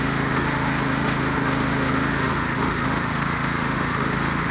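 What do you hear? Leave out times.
Ruris DAC 7000 ACC2 motor hoe's engine running steadily under load as its rotary tines till dry garden soil.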